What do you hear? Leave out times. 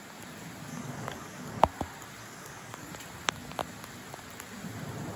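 Light rain: a steady hiss with scattered drops ticking sharply and irregularly on hard surfaces.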